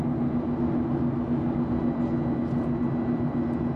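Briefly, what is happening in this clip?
Steady cabin drone of a Boeing 737-800's CFM56-7B turbofan engines and rushing airflow, heard from inside the cabin while the airliner climbs out after takeoff.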